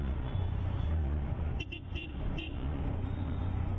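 TVS Apache RTR 160 4V single-cylinder motorcycle riding in city traffic: steady engine and wind rumble on the rider's mic. A few short horn toots come around two seconds in.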